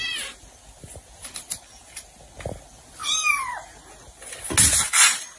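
Kitten mewing twice: a short high mew right at the start and a longer mew falling in pitch about three seconds in. A pair of loud thuds about five seconds in is the loudest sound.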